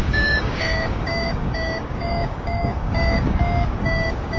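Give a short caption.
Paragliding variometer beeping in a run of short tones whose pitch steps up and down, signalling that the glider is climbing in lift. Wind rushes over the microphone throughout.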